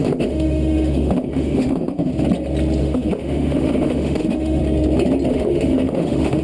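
Excavator-mounted crusher bucket crushing concrete rubble: a steady low machine drone with repeated cracking and clatter of broken stone falling from the bucket.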